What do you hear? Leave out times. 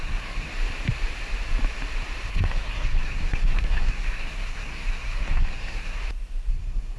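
Footsteps and scuffs of cavers clambering over rock, with scattered knocks from the camera being handled, over a steady low rumble and hiss.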